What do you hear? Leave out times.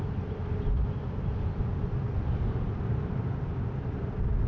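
Wind rumbling on the camera's microphone.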